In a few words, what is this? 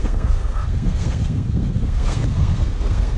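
bird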